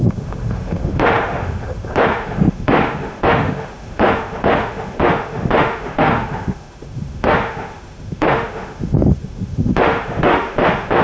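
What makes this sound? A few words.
rifle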